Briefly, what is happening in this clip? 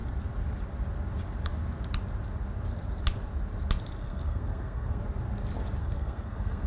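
Kitchen string being wound and pulled tight around a leek-wrapped bouquet garni: faint rubbing and handling with a few sharp clicks.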